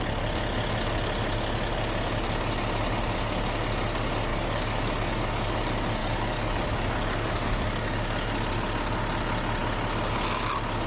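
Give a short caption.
Large truck engine, most likely the fire engine on scene, idling steadily.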